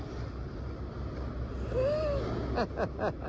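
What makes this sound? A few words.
dog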